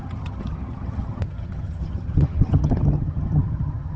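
Wind buffeting a handheld camera's microphone, a low rumble that gusts louder about halfway through, with footsteps on cobblestones underneath.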